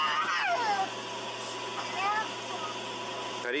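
A toddler's high, pitched cry falling in pitch during the first second, then a short, faint rising whimper about two seconds in. The cry is a young child's protest during rough play.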